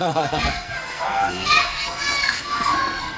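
Background chatter of several voices, some of them high-pitched and child-like, talking and calling out.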